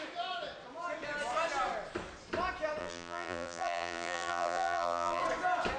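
Voices shouting in the arena, overlapping and not clearly worded, over the sound of the hall.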